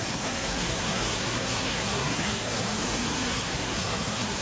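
A wide pan of tilapia stew with tomato, eggplant and chilli sauce boiling hard, a steady bubbling hiss.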